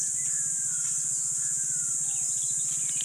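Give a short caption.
A motorcycle engine running steadily with an even low pulse, with birds chirping and a steady high-pitched insect drone over it.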